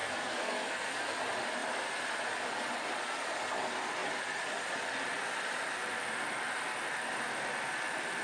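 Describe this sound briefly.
Kuzlitmash KB8336 knuckle-joint press running, its main drive motor and flywheel giving a steady, loud mechanical noise without distinct blows.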